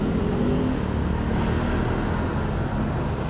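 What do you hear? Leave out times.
Street traffic heard from a moving bike: steady road and wind noise with motor vehicle engines running nearby.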